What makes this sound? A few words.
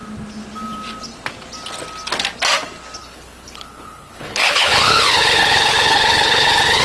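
motorcycle engine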